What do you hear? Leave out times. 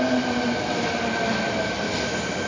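Subway train running into the station past the platform doors: a steady rumble of wheels on rail, with the motor whine sliding slowly down in pitch as the train slows.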